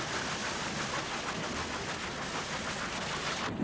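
Water pouring and splashing off a water wheel, a steady rushing spray that cuts off suddenly near the end, followed by a short low thump.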